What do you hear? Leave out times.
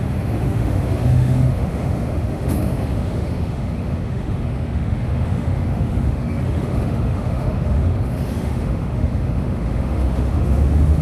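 Loaded freight cars of a trash train, containers on flatcars and steel gondolas, rolling over a steel girder railroad bridge: a steady low rumble of wheels on rail.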